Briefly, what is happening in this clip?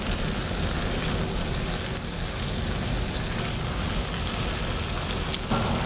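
Pork belly and kimchi sizzling steadily on a hot griddle plate, the fat frying.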